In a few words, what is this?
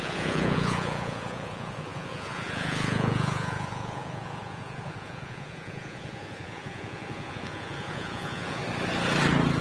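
vehicle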